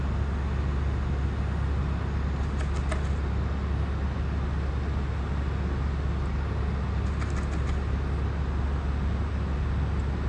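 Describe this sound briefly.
Steady low hum over constant background noise, with a few faint short clicks now and then.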